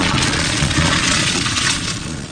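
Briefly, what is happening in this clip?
Hot pasta water and spaghetti being poured from a pot into a stainless-steel colander in a steel sink: water splashing and draining, with a few light knocks.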